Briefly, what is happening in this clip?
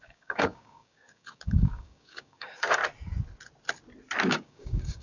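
Handling noise at a lectern: paper rustling and small clicks, with several dull thumps on the lectern.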